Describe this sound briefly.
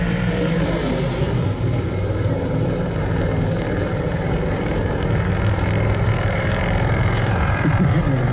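Drag cars Il Tempo Gigante and Lillegul running at full throttle down the strip, a loud, steady engine noise.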